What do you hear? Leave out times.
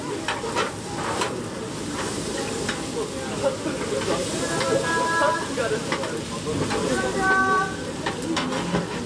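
Chicken sizzling on a hot grill plate, with metal utensils scraping and clicking against the plate as the meat is turned and stirred.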